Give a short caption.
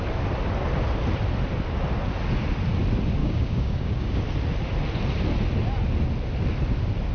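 Wind buffeting the microphone, a steady low rumble, over the continuous wash of surf breaking on the beach.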